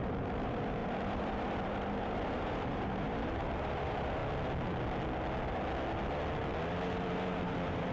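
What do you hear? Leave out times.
Honda CRF150 dirt bike's four-stroke single-cylinder engine running hard, heard close up from the bike with wind rush on the microphone. Its pitch rises and falls repeatedly as the throttle is worked.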